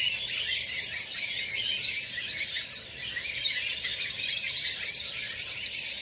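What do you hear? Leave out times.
A flock of rosy-faced lovebirds chattering: a dense, continuous stream of many overlapping high-pitched chirps and squeaks.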